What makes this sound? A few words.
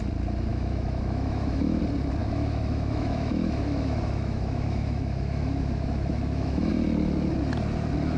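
ATV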